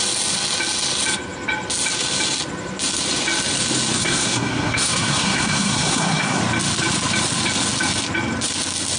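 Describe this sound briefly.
Stick (arc) welding on steel: the electrode's arc crackles steadily, breaking off briefly several times and restriking.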